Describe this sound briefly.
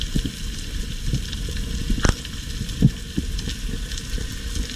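Underwater sound on a reef.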